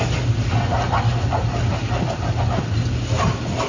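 Wooden spoon stirring and scraping thick refried beans in a frying pan, a series of soft, irregular strokes over a steady low hum.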